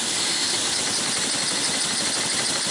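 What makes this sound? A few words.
steam engine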